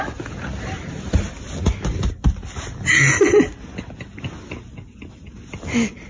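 Domestic cat gives one short meow right at the start. Soft thumps and rustling of bedding follow as it steps onto the bed and settles against a person, with a louder brief noise about halfway through.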